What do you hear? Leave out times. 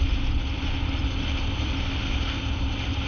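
BMW motorcycle riding at road speed.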